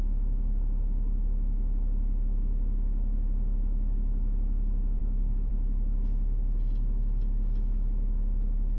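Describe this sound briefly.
Peterbilt 389 truck's Cummins ISX15 diesel engine running with a deep, steady hum.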